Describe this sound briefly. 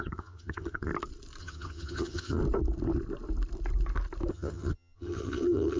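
Muffled underwater water noise from a spearfisher swimming at night: sloshing and bubbling around the submerged camera.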